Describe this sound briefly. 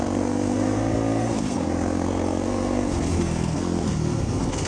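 Voge 300 Rally's single-cylinder engine under way on a dirt track, its revs rising and falling many times over the run.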